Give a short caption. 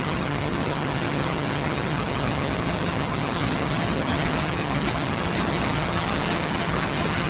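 Muddy floodwater of a river in spate rushing past in a steady, unbroken torrent.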